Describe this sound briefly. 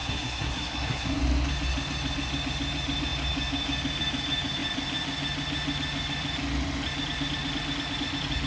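VzBoT 330 3D printer running a print: a steady whir of its fans and CPAP cooling blower with a low hum underneath, and a thin high whine that breaks off and shifts briefly a few times as the toolhead moves.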